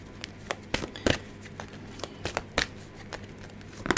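Oracle cards being shuffled and handled: a scatter of irregular soft clicks and flicks, with louder snaps about a second in and again near the end.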